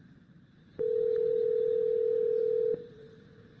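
Telephone ringback tone over the line of an outgoing call: one steady ring of about two seconds, starting about a second in, while the call waits to be answered.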